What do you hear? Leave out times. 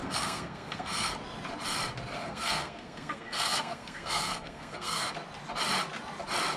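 Green silver birch being cut on a foot-powered pole lathe.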